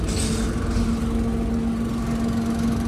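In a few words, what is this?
engine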